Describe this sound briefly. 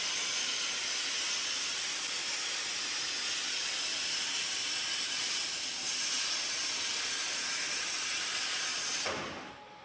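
Loud steady hiss of a CNC cutting torch's gas jet cutting steel plate, with a faint high whine, in several segments that stop and start abruptly.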